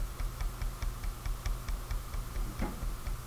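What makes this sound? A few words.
ticking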